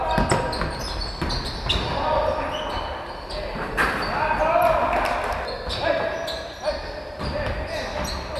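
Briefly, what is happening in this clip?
Basketball game play in a large gym hall: a ball bouncing on a wooden court with intermittent impacts, and players' voices shouting across the hall.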